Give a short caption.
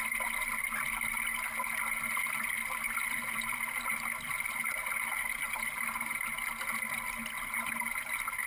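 Steady rush and gurgle of water along the hull of a Solo sailing dinghy under way, heard from a camera fixed in the cockpit, with a couple of short knocks from the boat.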